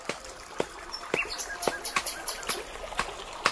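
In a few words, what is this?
birds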